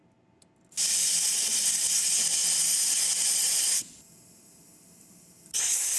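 Compressed-air blow gun blasting into a tapped hole to clear out the pieces of a broken tap cut apart by EDM: a loud hiss starting nearly a second in and lasting about three seconds, a much softer hiss, then a second loud blast near the end.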